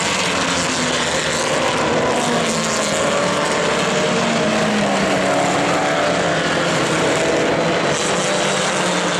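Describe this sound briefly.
Several historic Formula Vee race cars running at racing speed, their VW Beetle-based air-cooled flat-four engines sounding together, the pitch of each rising and falling as the cars accelerate and lift through the corners.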